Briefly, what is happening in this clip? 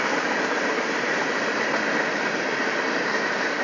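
Covered hopper cars of a mixed grain freight train rolling past, with a steady noise of steel wheels on the rails.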